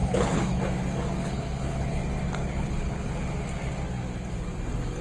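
Boat engine running steadily with a low drone.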